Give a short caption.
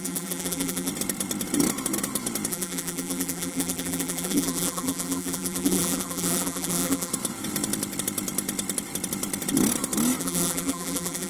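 Two-stroke gasoline engine of a VESSEL GT-3500GE-V impact wrench running steadily, with its pitch briefly swooping up and falling back several times.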